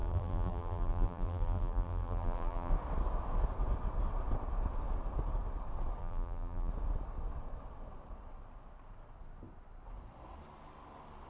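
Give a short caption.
Suzuki Jimny driving on a mountain road: a steady rumble of road and engine noise.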